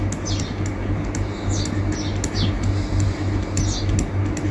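Scattered light clicks and scratches of a computer mouse and keyboard, over a steady low electrical hum.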